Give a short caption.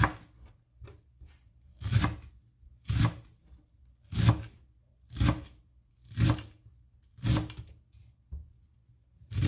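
Chef's knife chopping fresh leafy herbs on a wooden cutting board.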